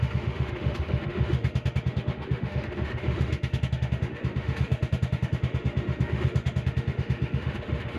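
The engine of a motorized outrigger boat under way, running steadily with a fast, even pulsing exhaust beat.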